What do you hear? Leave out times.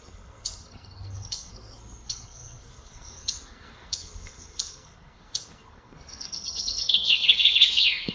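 A bird singing.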